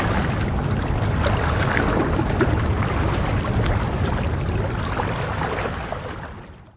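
Waterside ambience: water lapping over a steady low rumble, fading out to silence near the end.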